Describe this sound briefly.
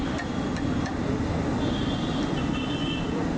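Mutton in gravy sizzling on a large iron tawa over a gas burner.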